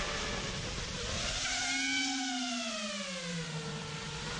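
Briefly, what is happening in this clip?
FPV quadcopter's T-Motor F60 Pro II 2700kv brushless motors whining, the pitch rising and falling in slow swoops as the throttle changes under GPS return-to-home, over a steady rush of noise.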